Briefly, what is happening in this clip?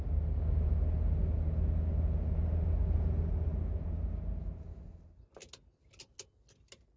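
Car driving: a steady low engine and road rumble.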